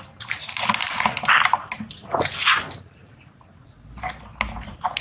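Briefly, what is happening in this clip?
Dry fallen leaves crunching and crackling underfoot in irregular bursts.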